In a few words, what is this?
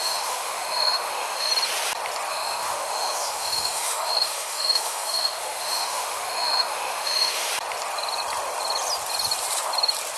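cricket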